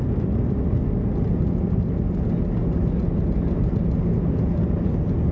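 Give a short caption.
Cabin noise of an Airbus A319 rolling along the runway after touchdown: a steady, even low rumble of the engines and airflow with a constant hum underneath, heard from inside the passenger cabin.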